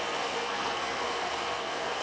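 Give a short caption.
Diesel multiple unit engines running steadily at a station platform, with a low hum and a steady mid-pitched tone.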